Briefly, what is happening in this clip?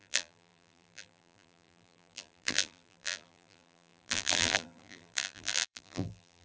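Aluminium stepladder being handled and set up, giving irregular metal clicks, clanks and rattles.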